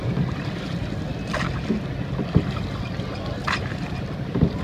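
Boat being rowed on the river: an oar stroke swishes through the water about every two seconds, with a sharp wooden knock between strokes, over a steady low rumble of wind on the microphone.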